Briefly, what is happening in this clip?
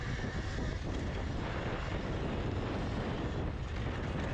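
Loud, steady wind rush over the microphone mixed with tyre and chassis rattle from a Talaria electric dirt bike riding fast down a dirt track.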